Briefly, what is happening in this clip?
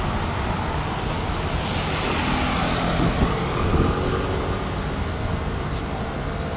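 Steady city road traffic, cars and other vehicles running past.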